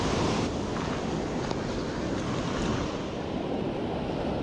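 Steady rush of ocean surf with wind buffeting the microphone.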